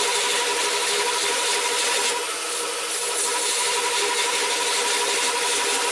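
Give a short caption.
Large homemade wood lathe spinning a big poplar log while a long boring-bar scraper hollows its inside.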